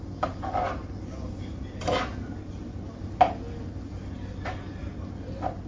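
A spatula scraping and knocking against a frying pan as ground beef and chopped onions are stirred, in short irregular strokes about once a second.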